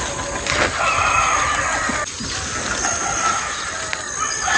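A rooster crowing faintly: one drawn-out call about a second in and a shorter one near the end, with a few light clicks.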